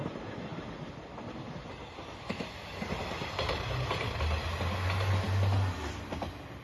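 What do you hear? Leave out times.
Anpanman Torokko sightseeing train, a diesel railcar with an open trolley car, passing close by: wheels clatter over the rail joints and the engine hums low.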